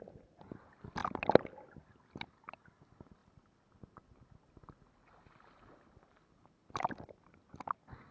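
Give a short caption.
Sea water splashing and sloshing against a camera's waterproof housing as it bobs in and out of the surface: irregular sharp splashes, often in quick clusters, separated by very quiet moments.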